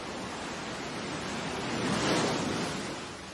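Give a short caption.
Sea waves breaking on a shore.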